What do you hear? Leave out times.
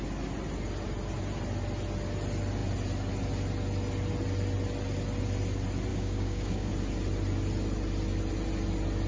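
QD-600SA dry-type copper wire granulator and separation line running: a loud, steady machine drone with a strong low hum under an even broad hiss.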